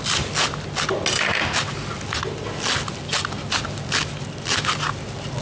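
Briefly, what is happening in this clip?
Kitchen knife chopping fresh parsley on a cutting board.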